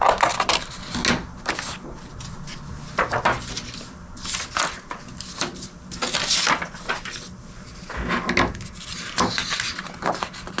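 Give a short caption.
Irregular scraping, rubbing and knocking of hard objects, in quick strokes that come in clusters.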